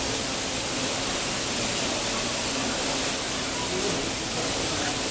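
Torrential rain and water pouring off the station roof, splashing across a flooded railway platform: a loud, steady, dense hiss with no breaks.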